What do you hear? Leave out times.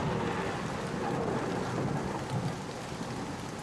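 Added rain-and-thunder sound track: steady light rain.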